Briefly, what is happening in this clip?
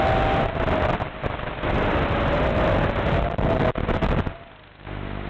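Micro FPV quadcopter's brushless motors whining under a loud rushing hiss, the pitch wandering up and down with throttle.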